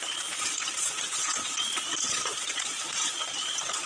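Light rain and drips falling in irregular taps onto tent fabric and leaves.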